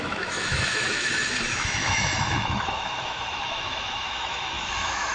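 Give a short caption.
Scuba breathing heard underwater.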